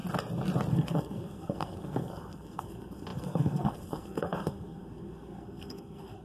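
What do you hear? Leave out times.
Wooden spoon stirring thick, fully cooked hot-process lye soap in a crock.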